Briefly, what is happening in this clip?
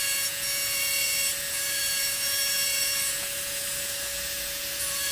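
Handheld rotary engraving tool running at high speed with a steady high-pitched whine as its burr grinds into the glass.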